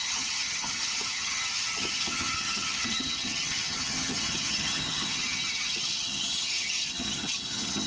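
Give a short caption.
WAP-7 electric locomotive and LHB passenger coaches rolling past close by: a loud, steady rush of wheel-on-rail noise over a low rumble.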